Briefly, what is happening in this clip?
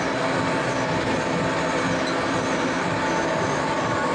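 Mini-plane amusement ride car running along its elevated rail track, heard on board: a steady rolling rumble with a constant hum through it.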